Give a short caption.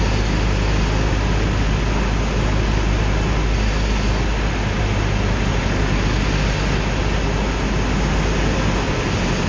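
Single-engine propeller airplane heard from inside the cockpit: a steady engine and propeller drone with rushing air.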